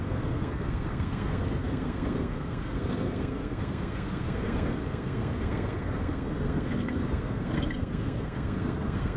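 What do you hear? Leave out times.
Motorcycle engine running steadily while riding a gravel track, its note shifting a little with the throttle.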